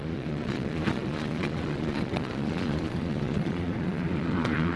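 Strong wind gusting against a tent and rumbling on the microphone, with scattered sharp snaps of the fabric.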